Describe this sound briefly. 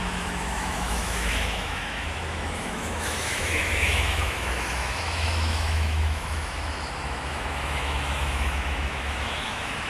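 Road traffic passing on rain-wet asphalt.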